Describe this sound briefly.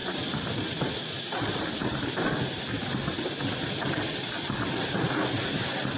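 Steady, loud hiss of air from vacuum and pneumatic perfume-filling machinery, unbroken and even throughout.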